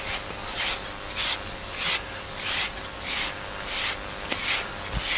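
A grooming brush swept through a cat's fur in steady, even strokes, a soft brushing hiss about every half second.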